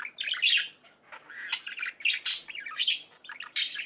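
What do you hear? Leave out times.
Budgerigars chirping and chattering: a continuous run of short high chirps mixed with sharper squawks, with only brief pauses.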